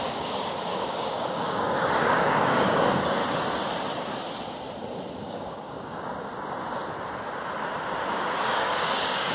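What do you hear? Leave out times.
Ocean surf breaking on a sandy beach.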